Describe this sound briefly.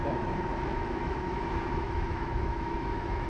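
Motorcycle cruising at a steady speed: wind and road noise on the rider's microphone, with a steady whine held throughout.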